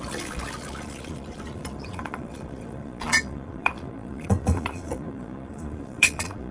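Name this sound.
water tap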